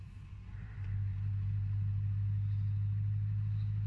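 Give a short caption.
Scania V8 diesel engine heard from inside the truck cab, a deep steady drone while driving.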